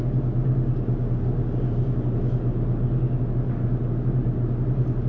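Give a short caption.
Steady mechanical hum of a refrigerated grocery display case's fan and motor, picked up close from inside the case.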